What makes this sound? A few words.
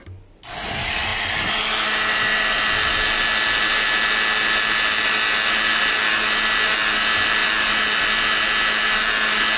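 rotary tool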